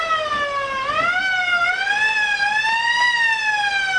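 A siren-like wail: a single high tone gliding slowly up and down, unevenly, rising and falling about once every second or two.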